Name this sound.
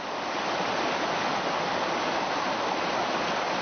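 stream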